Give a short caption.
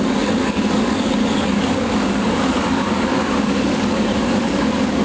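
Trenitalia electric high-speed train rolling slowly along a station platform, a steady loud hum.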